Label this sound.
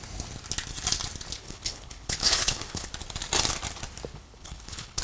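card pack wrapper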